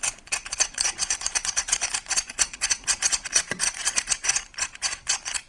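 Combination wheels of a Master Lock 5415D key lockbox being spun hard with the thumbs to scramble the code: a fast, uneven stream of small clicks as the wheels ratchet from number to number.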